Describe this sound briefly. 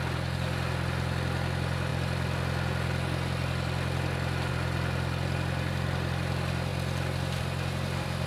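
Farmall 140 tractor's four-cylinder engine running at a steady speed while the tractor drives: a constant low drone that does not change in pitch or level.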